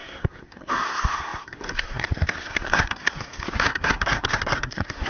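Running on dry dirt: quick, irregular footfalls with the airsoft gun and gear rattling. The clatter picks up about half a second in.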